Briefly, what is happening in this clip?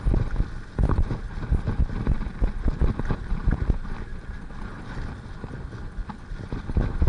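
Mountain bike riding fast down a wet, muddy dirt trail: a steady rumble of tyres on the ground, with irregular knocks and rattles from the bike as it hits bumps.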